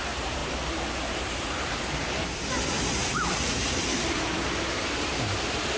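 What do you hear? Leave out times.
Steady rushing background noise of a large store's open hall, with faint distant voices.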